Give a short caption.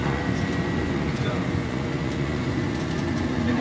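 A Plaxton Centro single-deck bus's diesel engine and drivetrain, heard from inside the passenger cabin while it drives, with a steady drone and whining tones that rise and fall in pitch as it accelerates and changes gear.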